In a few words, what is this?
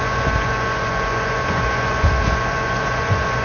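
background hum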